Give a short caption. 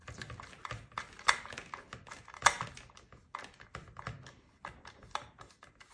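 Irregular small clicks, taps and rattles of a screwdriver and fingers working on the opened housing and internal parts of a Bang & Olufsen Beoplay S3 speaker while its tweeter is being removed.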